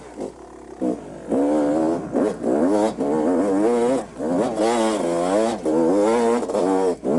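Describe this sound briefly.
Dirt bike engine heard from on board, revving up and down continually with the throttle as it rides a rough trail.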